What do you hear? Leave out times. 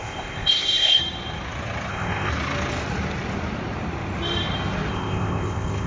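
Steady street traffic noise.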